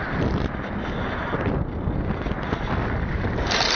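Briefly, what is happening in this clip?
Wind rushing over the microphone of a camera on an RC glider in flight.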